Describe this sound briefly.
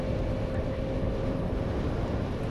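Yamaha XJ600 motorcycle on the move: steady wind rush on the microphone with the engine running evenly underneath.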